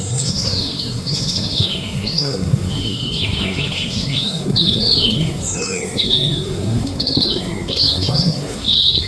Forêt Domaniale de Carnelle, France - un chien se baigne dans le lac, les oiseaux entendus dans la forêt
Zoom H4n + rode NTG-2